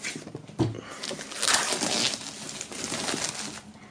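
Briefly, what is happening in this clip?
Plastic shrink-wrap film being slit open at its heat-sealed seam with a knife and pulled off a cardboard box, crinkling and tearing in irregular bursts.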